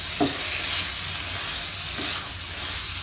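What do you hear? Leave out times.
Thick cauliflower and green pea curry sizzling in a nonstick pan while a wooden spatula stirs it, with occasional short knocks of the spatula against the pan.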